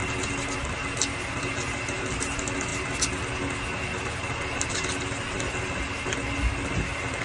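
Steady low mechanical hum with faint, scattered crackling clicks from a pan of pork and chicken adobo simmering in soy sauce and vinegar. One soft bump about six and a half seconds in.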